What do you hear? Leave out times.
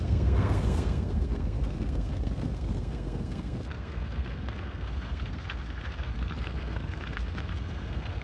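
Tumble dryer full of fuel-soaked laundry burning in a large blaze.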